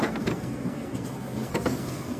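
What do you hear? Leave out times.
Hydraulic excavator's diesel engine running steadily.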